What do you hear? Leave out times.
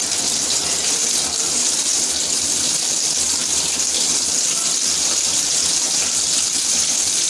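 Hot oil sizzling in a frying pan on a high gas flame, a steady hiss that slowly grows louder as spices are added.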